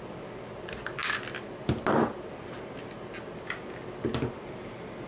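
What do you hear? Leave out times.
Metal spring clamps being squeezed open, pulled off a glued grip and set down on a cutting mat: a few sharp clacks.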